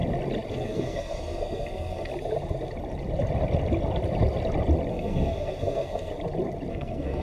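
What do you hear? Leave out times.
Scuba regulator exhaust bubbles heard underwater.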